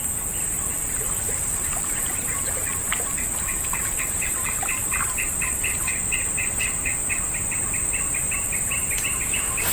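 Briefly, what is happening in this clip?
Steady high-pitched drone of tropical forest insects, with a rapid pulsed trill in two long stretches and a few isolated sharp clicks.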